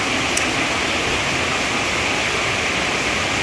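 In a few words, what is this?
water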